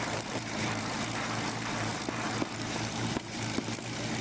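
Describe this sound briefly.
Supermarine Spitfire's Rolls-Royce Merlin V12 engine running on the ground at low revs as the fighter taxis.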